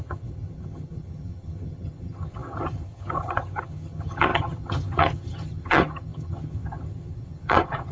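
Footsteps and knocks on the wooden boards of a fishing pier as a cast net is handled: a run of light knocks, with a sharp one about six seconds in and another near the end.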